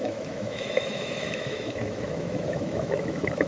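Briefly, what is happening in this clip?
Underwater ambience.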